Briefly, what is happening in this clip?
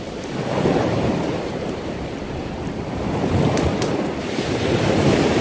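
Ocean surf.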